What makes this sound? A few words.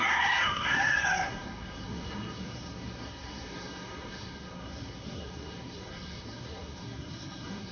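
rooster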